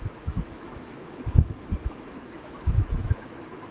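Steady background hiss of room noise during a pause in speech, with a few soft low bumps, the strongest about one and a half seconds in and again near three seconds.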